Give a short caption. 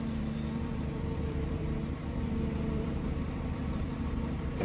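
Excavator's diesel engine running steadily while the operator works the boom and bucket, heard from inside the cab.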